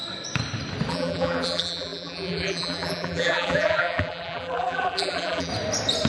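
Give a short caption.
A basketball dribbling on a hardwood gym floor amid indistinct players' voices and calls, echoing in a large gymnasium.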